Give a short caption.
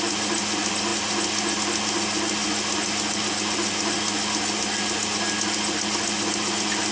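Laser engraver with a rotary attachment running while it engraves a glass tumbler. It gives a steady hum and fan noise, with irregular light ticks scattered throughout.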